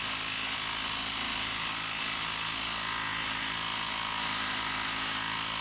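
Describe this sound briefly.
HART 20V cordless impact driver hammering steadily as it drives a 4-inch, 1/2-inch lag screw into wood.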